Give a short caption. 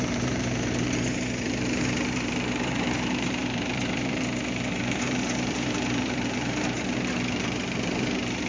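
Engine-driven wheat threshing machine running steadily: a constant low engine hum under a loud, even rushing whir.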